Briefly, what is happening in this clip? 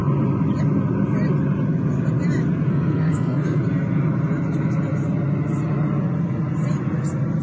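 Voices of a woman and a man arguing, heard from inside a patrol car, over a steady low rumble of the car's idling engine.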